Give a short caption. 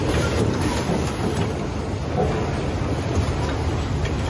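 Automatic wire cutting, stripping and crimping machines running.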